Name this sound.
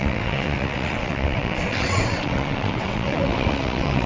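ambient noise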